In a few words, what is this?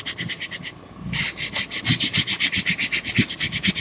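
marker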